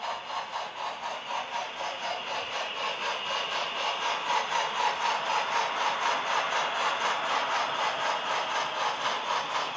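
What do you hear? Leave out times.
HO scale model trains running on the layout: wheels clicking in a rapid, even rhythm over the track, with a faint steady whine from the locomotive motors.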